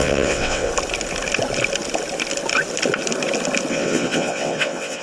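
Underwater ambience picked up by a diving camera in its housing: a steady watery hiss dotted with many short, sharp clicks, slowly getting quieter.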